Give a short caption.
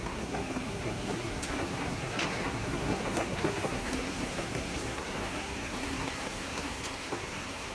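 Strong gusty wind buffeting a polycotton (TC) tent, with the fabric flapping and several sharp snaps.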